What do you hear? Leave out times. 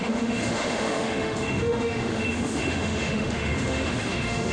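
Double-stack intermodal well cars rolling past close by: a loud, steady rumble of steel wheels on rail, with irregular clicks from the wheels and a thin, steady high-pitched whine underneath.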